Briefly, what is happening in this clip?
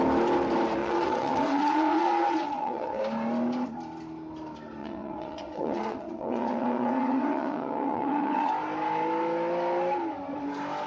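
Race car engine heard from inside the cockpit, its note rising and falling repeatedly as it accelerates and backs off on track, with bursts of hiss and rattle.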